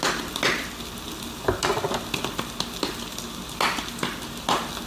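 Hands patting and flattening a ball of mashed-potato dough between the palms, a run of soft slaps at an uneven pace, as a pupusa-style patty is shaped.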